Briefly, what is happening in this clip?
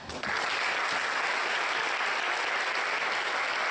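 A quiet hall.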